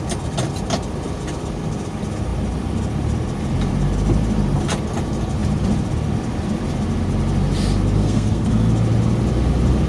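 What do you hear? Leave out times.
Car driving, heard from inside the cabin.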